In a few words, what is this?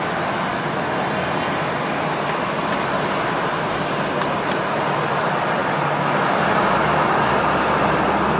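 jet engine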